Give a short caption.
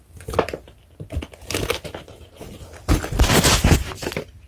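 Wrapping being torn and crumpled by hand in several short bouts.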